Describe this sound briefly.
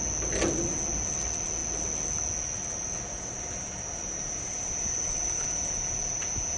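Wind buffeting the microphone, with scattered clicks.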